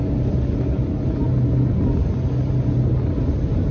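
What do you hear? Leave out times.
Rigid inflatable boat's outboard engine running steadily at speed, with wind buffeting the microphone and water rushing past the hull.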